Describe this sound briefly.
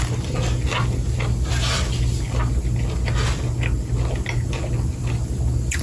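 Close-miked chewing of spicy beef kapao fried rice, with scattered short clicks from mouth and utensils and a steady low hum underneath.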